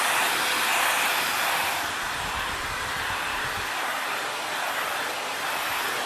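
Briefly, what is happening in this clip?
Handheld vacuum cleaner running steadily.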